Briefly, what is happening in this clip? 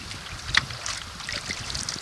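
Paddling a Kevlar Souris River Quetico 17 canoe.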